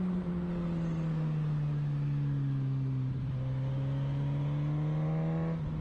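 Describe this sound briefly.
Suzuki GSX-S1000's inline-four engine and exhaust heard from the saddle while riding through bends. The engine pulls up and backs off several times, its pitch rising and falling in long sweeps as the throttle opens and closes.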